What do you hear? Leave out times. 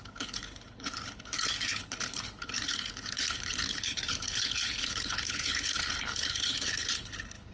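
A metal spoon stirring ice cubes in a drinking glass.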